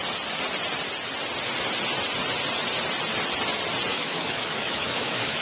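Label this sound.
waterfall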